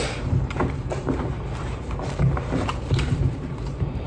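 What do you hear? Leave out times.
Tarot cards being shuffled by hand: soft flicks and rustles of the cards.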